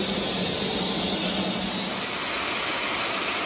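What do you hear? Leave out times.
BR Standard Class 4 2-6-4T steam tank locomotive drawing slowly in alongside.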